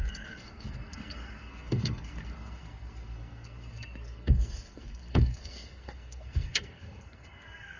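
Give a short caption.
Crows cawing repeatedly in the background, with a low steady rumble underneath.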